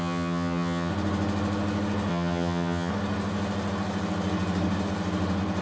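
Thojomech TFC11 CNC mill cutting aluminium with a 12 mm four-flute end mill under flood coolant: a steady low hum from the spindle and cutter, with a hiss over it. It grows louder at the very start and then holds steady.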